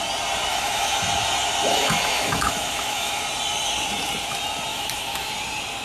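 A ratchet and 8 mm socket working a small bolt on a Honda CRF150RB carburetor: a few scattered metallic clicks, the loudest pair near the end, over a steady background hum.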